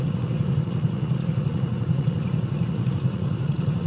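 Engine of a lifted off-road vehicle idling steadily: a loud, low, even rumble with a fast regular pulse.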